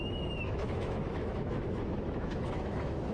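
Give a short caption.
Wooden side-friction scenic railway train rolling along its track: a steady rumble with scattered clattering clicks from the wheels.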